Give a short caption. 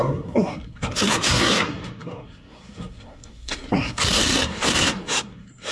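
Tool work on a bolt of a Minneapolis-Moline GVI tractor's rear end being taken out to drain the gear oil: a run of rapid metallic clicks and knocks.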